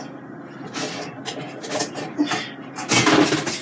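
Under-sink kitchen cabinet being opened and rummaged through: soft knocks and shuffling of items inside, then a louder clatter about three seconds in as things are moved about.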